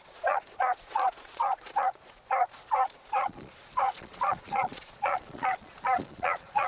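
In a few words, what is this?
beagle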